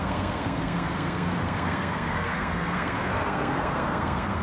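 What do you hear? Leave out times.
Steady road traffic noise from a busy street.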